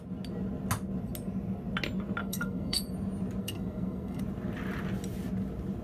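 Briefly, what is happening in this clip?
Hand hammer blows on steel as a drift is driven into a red-hot ring of heavy pipe on a steel block.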